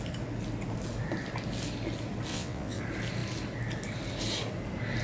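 Close-miked wet eating sounds: fingers squishing and mixing rice with fish curry, then chewing with the mouth. These come as a string of short, sticky clicks every half second or so.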